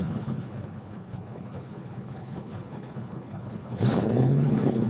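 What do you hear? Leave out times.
Dodge 360 V8 in a 1971 Dodge Charger, heard close to the exhaust pipes from under the car. It idles steadily.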